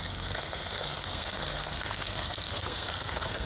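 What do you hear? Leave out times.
Batter-coated mushrooms sizzling as they fry in hot oil in a wok.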